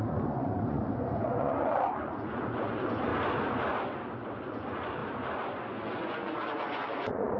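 Sukhoi fighter jets' engines running at high power in flight, a steady dense rushing noise. It changes abruptly about six and a half seconds in as the sound cuts to another jet.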